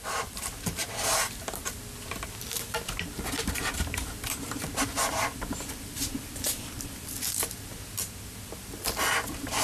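Blue painter's tape being pulled off the roll and pressed down by nitrile-gloved hands: short peeling rips every second or two among small clicks and rustles, over a faint steady hum.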